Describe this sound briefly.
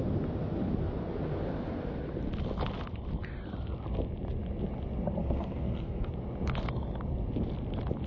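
Sgwd yr Eira waterfall in heavy flood: a loud, steady roar of falling water close by, with wind and spray buffeting the microphone.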